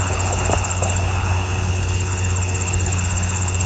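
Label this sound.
cricket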